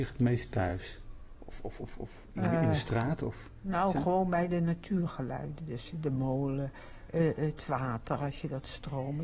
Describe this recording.
Antoinette praat over de molen en de geluiden van de Stevenshof, talk with inhabitant about the sounds of the Stevenshof